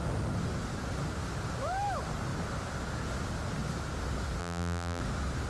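Large waterfall in heavy monsoon flow: a loud, steady rush of water, strongest at the low end. About one and a half seconds in, one short call rises and falls in pitch over it.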